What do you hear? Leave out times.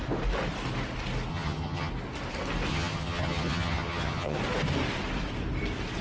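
Plastic wrapping and foil crinkling and rustling against a cardboard box as a pushchair is pulled out of it.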